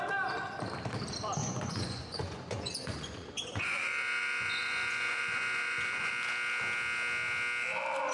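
Basketball bouncing and shoes squeaking on a hardwood gym floor among players' voices. About three and a half seconds in, the scoreboard horn sounds one long, steady blast: the end-of-game buzzer as the clock hits 0.0.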